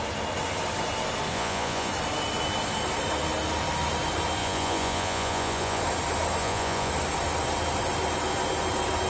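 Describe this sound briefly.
Commercial front-loading washing machine spinning its drum: a steady rushing hum with a faint motor whine that climbs slowly in pitch and grows a little louder as the spin builds.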